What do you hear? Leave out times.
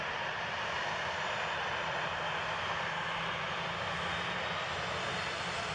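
Boeing 737-800's twin CFM56-7B jet engines running at taxi power as the airliner rolls slowly past at close range: a steady engine rush and whine that grows gradually louder as it nears.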